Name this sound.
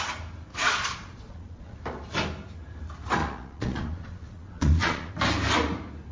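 plastering knife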